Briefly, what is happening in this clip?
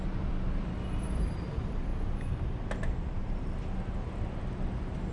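Steady road traffic noise with a low rumble of wind on the microphone, heard while cycling along a road, with a low engine hum and a few faint clicks.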